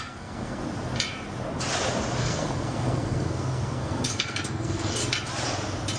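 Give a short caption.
Steel bicycle spokes clinking against each other and the rim as they are handled and threaded into a wheel.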